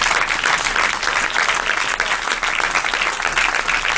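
Audience applauding, many hands clapping at a fairly even level.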